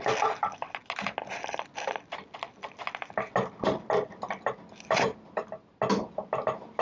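Long screwdriver turning the stock screw deep inside a Catamount Fury shotgun's hollow plastic buttstock: an irregular run of clicks and scrapes, pausing briefly near the end.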